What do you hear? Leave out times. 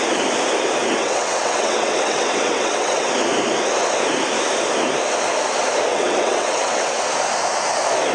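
Steady rush of jet engine and airflow heard inside the cockpit of a Canadair CT-114 Tutor in formation flight, with a faint steady whine running through it.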